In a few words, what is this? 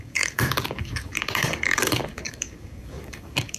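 cat chewing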